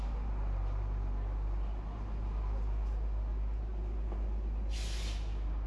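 Diesel fire engine idling with a steady low rumble, with two sharp hisses of air released from its air brakes, one at the very start and another about five seconds in.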